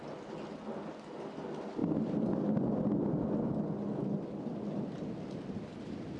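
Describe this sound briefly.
Thunderstorm: rain falls steadily while two long rolls of thunder build and fade.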